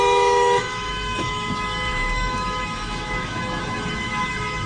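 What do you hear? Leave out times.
Car horn honking, heard from inside a car.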